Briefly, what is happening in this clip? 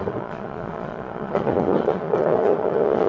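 Running sound inside a Hokuetsu Express HK100 electric railcar moving along the line: a steady rumble of wheels on rail.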